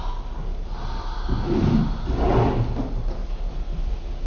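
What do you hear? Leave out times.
A person breathing heavily and making wordless vocal noises.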